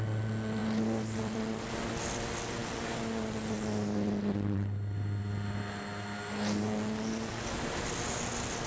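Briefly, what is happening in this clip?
Electric motor and propeller of a Phoenix 2000 RC motor glider, heard from on board, running under power and changing pitch with the throttle, with two brief dips. A rush of air swells and fades several times as the plane dives and banks.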